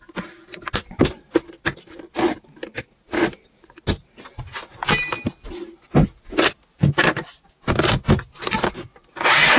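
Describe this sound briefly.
Stihl MSA 220 C battery chainsaw being put back together: plastic clicks, knocks and scraping as the sprocket cover is fitted and its bar-clamping knob is turned.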